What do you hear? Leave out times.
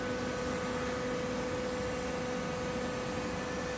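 Horizontal hydraulic baler running.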